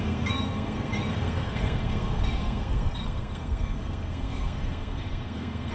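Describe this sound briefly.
Passenger train passing close by.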